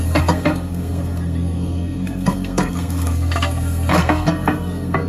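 Bobcat E35 compact excavator's diesel engine running steadily while the steel bucket scrapes and digs through dirt and brush. Several sharp metallic clanks come from the bucket and its linkage.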